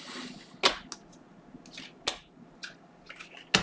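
Glossy chromium Mosaic football cards being slid one by one from the front to the back of a hand-held stack: a handful of sharp, irregular clicks and soft card-on-card slides, the loudest click near the end.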